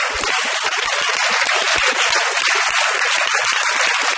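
Church congregation applauding: many hands clapping in a dense, steady patter.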